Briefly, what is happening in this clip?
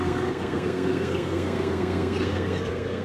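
Heavy diesel trucks driving past.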